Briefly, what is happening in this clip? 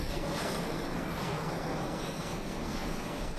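Boeing EA-18G Growler's twin General Electric F414 turbofan engines running at taxi power, a loud jet rumble with a high whine.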